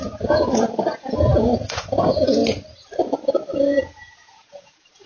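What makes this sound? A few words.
pigeon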